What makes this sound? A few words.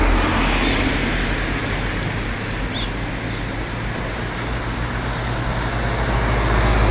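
vehicle engine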